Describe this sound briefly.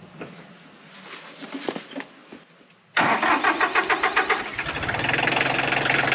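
Kubota loader tractor's diesel engine starting.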